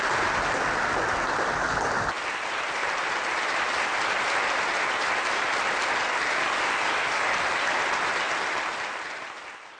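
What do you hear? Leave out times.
Concert hall audience applauding steadily after a piano performance.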